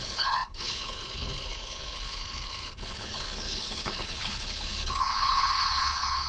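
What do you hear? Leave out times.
Zhu Zhu Pets robotic hamster toy's small motor whirring as it runs along its plastic track.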